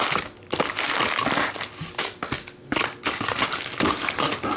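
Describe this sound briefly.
Plastic shrink wrap and foil trading-card pack wrappers crinkling in an irregular run of crackles as a hobby box is unwrapped and its packs are handled and stacked.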